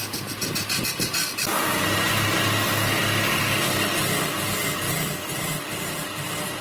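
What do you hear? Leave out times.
A tool cutting or scraping wood in fast, evenly repeating rasping strokes.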